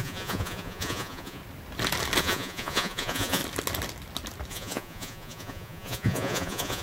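Clear plastic bag crinkling faintly as a hand rummages in it and pulls out a stack of trading cards, in spurts of rustling about two seconds in and again near the end.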